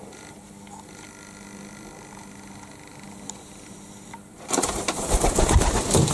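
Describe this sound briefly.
A quiet room.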